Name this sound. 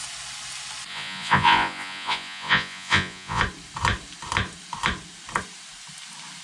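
knife chopping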